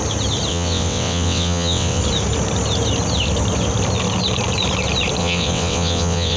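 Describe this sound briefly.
Chicks peeping: rapid, repeated high cheeps, each falling in pitch, going on throughout, over a steady high-pitched whine.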